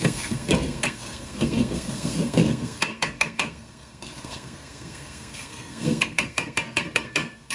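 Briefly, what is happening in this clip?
Noodles and vegetables stir-frying in a large wok over a gas burner: steady sizzling while a metal ladle scrapes and clanks against the wok again and again.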